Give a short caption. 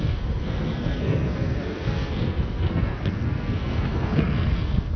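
Wind buffeting the microphone, with surf breaking on the shore beneath it.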